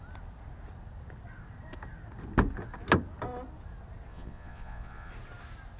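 Two sharp clicks about half a second apart from a Jaguar XF's driver-door handle and latch as the door is pulled open.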